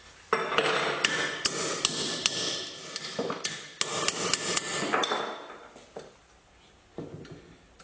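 Hammer blows on a steel bolt seized by contact corrosion in an aluminium Porsche 911 rear trailing arm: a fast run of sharp metallic strikes for about five seconds, then a few lighter knocks.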